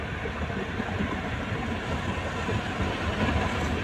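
Steady cabin noise inside a Honda Civic: a low rumble with an even hiss over it while the car's engine runs.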